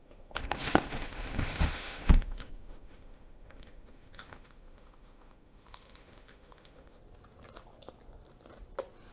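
Close-up eating sounds: rustling and scraping for about two seconds starting about half a second in, as the cardboard takeaway boxes and burgers are handled. Then quiet chewing of burger with small wet mouth clicks.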